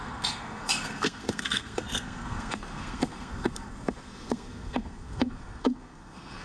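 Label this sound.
knocking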